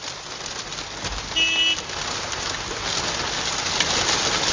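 Heavy rain pouring down onto a flooded street, a steady hiss of rain and running water. A brief tone sounds about one and a half seconds in.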